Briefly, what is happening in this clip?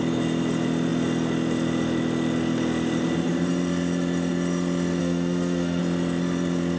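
Quad bike (ATV) engine running at steady revs.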